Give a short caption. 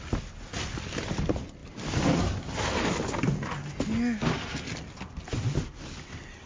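Rummaging through a metal dumpster: cardboard boxes, plastic bags and vent grilles being shifted and handled, with irregular crinkling, scraping and thumps.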